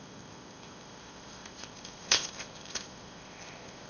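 Cross-stitch needle and floss being worked through Aida cloth by hand: light rustling with a few small sharp clicks, the sharpest a little past two seconds in and another near three seconds.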